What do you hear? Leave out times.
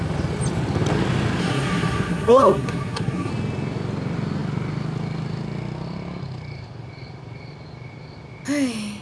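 Small motorbike engines starting and running as a group rides off.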